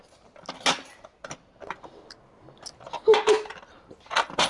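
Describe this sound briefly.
Hard plastic clicks and clacks from the coin dial of a toy Dubble Bubble spiral gumball machine being turned by hand to dispense a gumball. The clicks come in several short bunches.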